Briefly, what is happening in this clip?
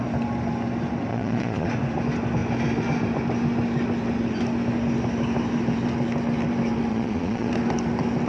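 Sumitomo hydraulic excavator's diesel engine running steadily under load as the machine swings and digs.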